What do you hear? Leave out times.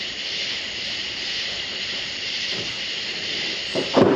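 Clunks and knocks of the truck's mechanical cooling fan and metal engine-bay parts being handled and fitted back onto the front of the engine.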